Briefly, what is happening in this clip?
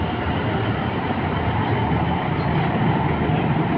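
Large intercity bus's diesel engine running as the bus pulls past close by.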